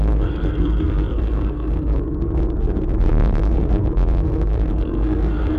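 Steady low rumble of wind and road noise on the microphone, with no distinct events.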